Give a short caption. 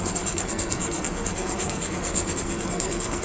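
Fine, rapid scratching of a thin metal hand tool worked against a small plastic action-figure part.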